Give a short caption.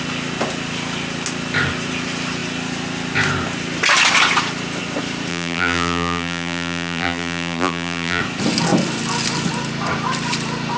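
Outdoor rural ambience.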